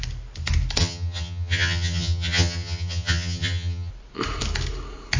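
Typing on a computer keyboard: a quick, irregular run of key clicks, with a short pause about four seconds in.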